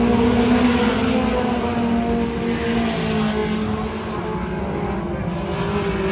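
Several dirt-track stock car engines running as the cars circle the oval, their pitch drifting up and down, a little quieter in the second half.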